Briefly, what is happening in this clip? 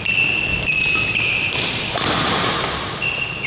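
Badminton doubles rally: sharp racket hits on the shuttlecock mixed with players' shoes squeaking briefly and repeatedly on the court floor.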